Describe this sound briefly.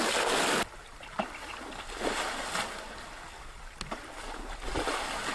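Muddy pond water splashing and sloshing as a man wades in it and bails it out with a bucket.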